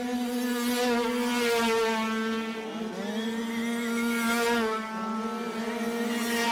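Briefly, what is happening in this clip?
Several 49cc two-stroke prototype dirt bikes racing past one after another, engines revving hard, their pitch climbing and dropping with throttle and gear changes.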